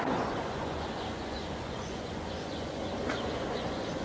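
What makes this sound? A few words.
rooster, gunfire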